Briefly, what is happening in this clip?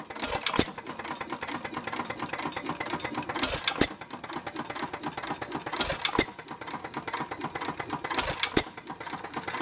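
A 1915 Root & VanDervoort 1.75 hp single-cylinder hit-and-miss engine running unloaded.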